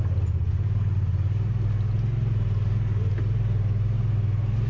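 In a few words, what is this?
UTV engine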